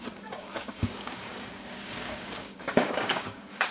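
Brown kraft-paper meal-kit bags rustling and crinkling as they are handled and moved, with a couple of light knocks as they are set down.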